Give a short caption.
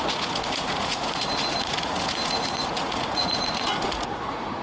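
Gyoza frying in a pan.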